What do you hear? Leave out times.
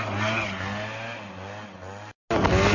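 A two-stroke scooter engine holding a wheelie as it approaches.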